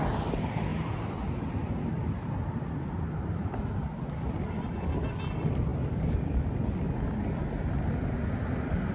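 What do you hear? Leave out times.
Cars passing on a road close by, two of them swelling up and fading away, over a steady low rumble of outdoor traffic noise.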